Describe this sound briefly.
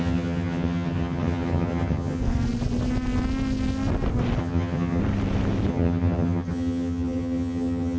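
Quadcopter drone's motors and propellers humming at a steady pitch that shifts slightly now and then, with wind rushing over the microphone.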